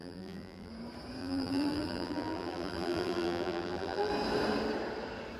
Soundscapes > Urban
Tram passing Recording 33
Rail, Train, Tram